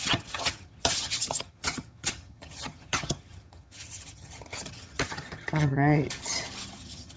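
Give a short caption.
A tarot deck being shuffled by hand, a quick, irregular run of card flicks and taps, with cards dealt down onto a wooden table.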